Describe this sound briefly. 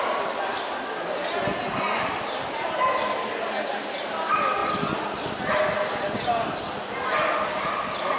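Dogs barking and yipping now and then over continuous crowd chatter.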